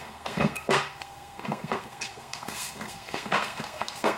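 Hard plastic housing of a Back2Life machine being pulled and pried at by hand, its clipped-on end piece not releasing: a series of irregular plastic clicks and knocks, the loudest about a second in.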